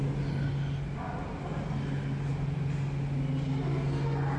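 Steady low hum and rumble inside a funicular railway car as it pulls away from the station.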